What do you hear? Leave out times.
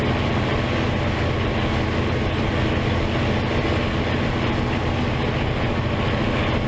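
NZR Da-class locomotive's EMD 567 V12 two-stroke diesel (an EMD G12) running steadily under way, recorded from aboard the train as a loud, even drone.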